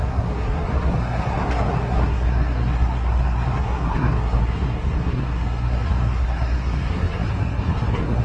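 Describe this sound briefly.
Diesel engines of John Deere track excavators running under load, with a steady drone and a thin steady whine. Their buckets working broken concrete debris give a few clanks and knocks.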